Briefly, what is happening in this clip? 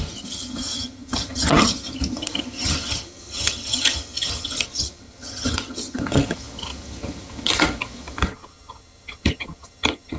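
Plastic back plate of a Xiaomi Poco F6 being pried off the phone with a pry tool, its heat-softened adhesive peeling away in irregular clicks, scrapes and tearing noises.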